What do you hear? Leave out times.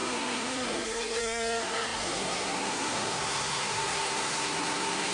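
416-cubic-inch LS V8 on an engine dyno making a wide-open-throttle pull, its pitch climbing steadily as the revs rise.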